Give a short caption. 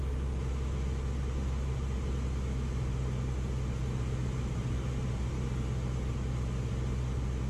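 Cessna's single piston engine and propeller droning steadily, heard from inside the cockpit on final approach.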